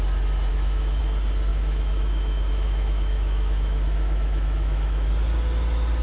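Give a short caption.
Kenworth semi truck's diesel engine running steadily under light load, heard from inside the cab as the truck pulls slowly along.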